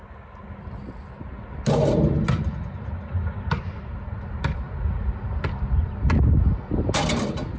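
Basketball bouncing on asphalt, dribbled in sharp knocks about once a second, with two louder bangs about one and a half seconds in and near the end.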